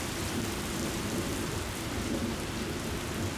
Soundscapes > Urban
Rio de Janeiro - Rain and thunder
Field recording on a rooftop in Botafogo, Rio de Janeiro. Date: 2025/12/02 Time: 4 pm Recorder: Rode Wireless Pro w. internal microphones